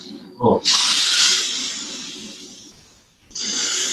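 A person's long, audible breath, hissing through the mouth and fading out over about a second and a half. A second breath starts near the end.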